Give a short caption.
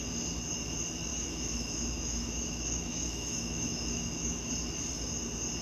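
Night insects calling steadily: a cricket chorus with a high, fast, evenly pulsing trill over lower steady calls, above a low steady background hum.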